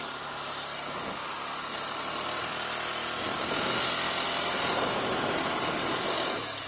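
Quad (ATV) engine running as it rides along, with a rushing noise over it; it grows louder about three and a half seconds in and eases off about six and a half seconds in.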